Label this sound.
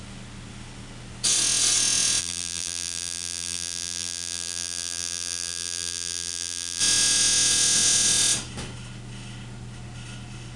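elevator buzzer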